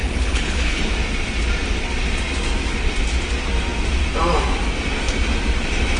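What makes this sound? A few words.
background noise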